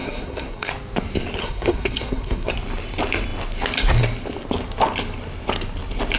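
Close-miked chewing of a mouthful of naan with butter chicken gravy: a steady run of small wet clicks and smacks. A low thump about four seconds in.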